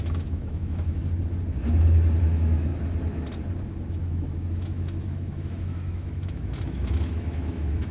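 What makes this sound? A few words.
car engine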